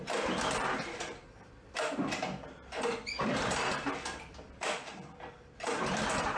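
The recoil pull-starter of a Troy-Bilt Bronco rear-tine tiller's small engine is yanked about five times, roughly one pull every second and a half. Each pull is a sharp rasp of rope and cranking that dies away. The engine never fires, which the owner puts down to stale gas in the carburettor's float bowl.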